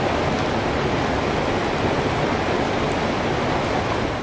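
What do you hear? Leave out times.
Steady rain falling, an even rushing hiss.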